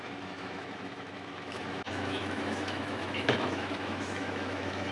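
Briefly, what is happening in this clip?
Katsudon broth bubbling in a small pan on a gas burner over a steady kitchen hum.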